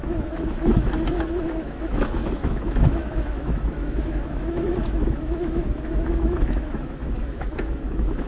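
Mountain bike riding up a rough trail: wind rumbling on the microphone and tyres crunching over stones with scattered sharp clicks, under a wavering hum that comes and goes in stretches of about a second.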